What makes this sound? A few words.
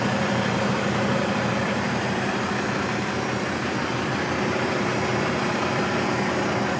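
truck engine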